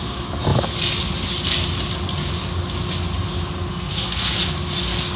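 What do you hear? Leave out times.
Automatic car wash running: water and foam splashing and hissing over a car under an overhead foam applicator and cloth strips, with a steady machine rumble and hum.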